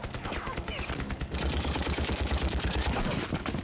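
Sustained rapid machine-gun fire with bullets striking dirt. It grows heavier and denser about one and a half seconds in.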